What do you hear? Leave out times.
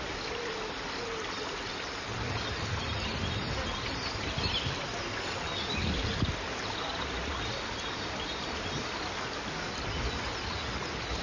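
Steady rush of flowing spring water.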